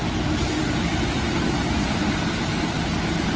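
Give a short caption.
Steady rain during a thunderstorm, with a low, steady hum underneath.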